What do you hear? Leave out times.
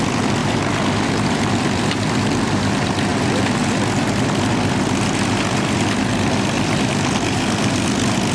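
World War II fighters' V-12 piston engines (a P-38 Lightning, a P-40 Warhawk and P-51 Mustangs) running at low, steady power on the ground, propellers turning. The engine note stays loud and even throughout.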